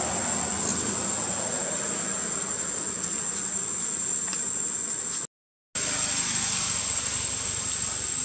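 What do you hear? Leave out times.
Outdoor ambience.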